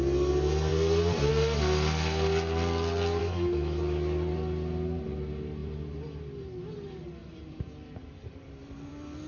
Lillingstone Dayrell with Luffield Abbey, UK - MCN Superbikes Qualifying 1999 ...
MCN Superbikes Qualifying ... Abbey ... Silverstone ... one point stereo mic to minidisk ... warm sunny day ...
19 June 1999, 14:30